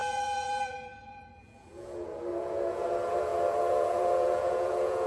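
Locomotive whistles signalling a train's departure: a clear two-note blast that stops about half a second in, then, after a short pause, a longer, breathier chord-like blast from the D51 200 steam locomotive's steam whistle.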